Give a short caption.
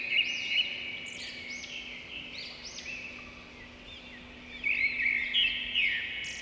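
Birds chirping, with four louder bursts of quick, high calls and quieter chirping between them, over a faint steady hum.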